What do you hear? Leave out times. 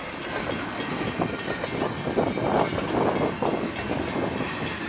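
Double-stack container freight cars rolling past close by.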